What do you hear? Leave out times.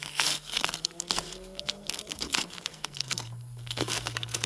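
Masking tape and masking paper being peeled off an alloy wheel and bunched up by gloved hands: a string of irregular crinkles and short tearing sounds. The tape is being pulled off straight after the lacquer coat, before the lacquer dries.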